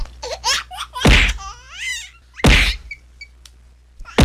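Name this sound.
whacks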